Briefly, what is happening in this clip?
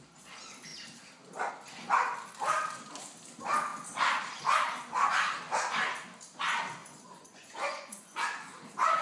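Small dogs barking and yipping in scattered bursts while they play chase.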